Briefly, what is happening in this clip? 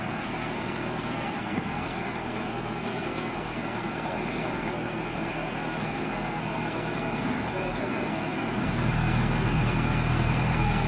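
Diesel engine of a mobile boat travel hoist running steadily as it carries and lowers a boat in its slings.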